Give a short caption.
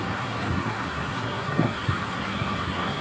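Steady engine and road noise from a moving vehicle at speed, with irregular low thumps throughout.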